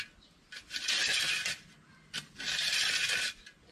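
Short-handled spade digging into stony garden soil: gritty scraping strokes, two long ones of about a second each with pauses between, as the blade cuts in and lifts the dirt.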